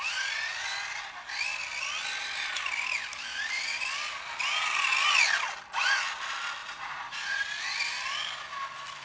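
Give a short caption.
Whine of a 1/10-scale electric RC car's motor and drivetrain, its pitch rising and falling as the throttle changes.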